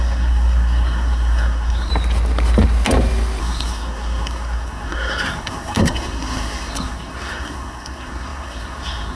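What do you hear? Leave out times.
Hand wire strippers cutting and stripping insulation from thin automotive wires.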